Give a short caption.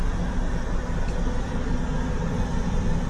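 Inside a moving tram.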